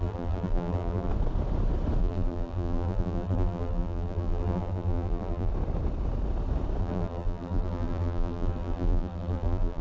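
Steady wind rush buffeting the microphone on a Yamaha Super Ténéré adventure motorcycle cruising at highway speed, with the bike's parallel-twin engine and tyre noise running under it.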